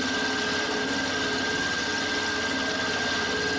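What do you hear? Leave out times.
Mini milling machine (a PM-25MV clone) running.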